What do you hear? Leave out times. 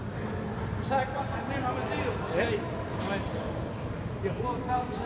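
Table tennis balls clicking off paddles and tables, with voices in the hall over a steady low background hum.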